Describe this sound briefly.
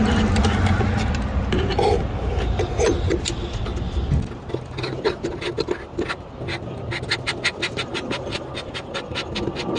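Clicks, knocks and scrapes of a hand-held metal oil catch can and its hose clamps being worked into place in a pickup's engine bay.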